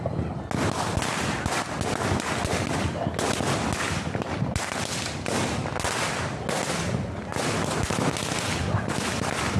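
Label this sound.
firecracker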